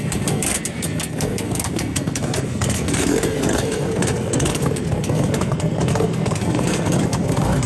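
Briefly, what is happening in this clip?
Several classic Bultaco motorcycles' two-stroke single-cylinder engines running together, a fast, ragged exhaust beat.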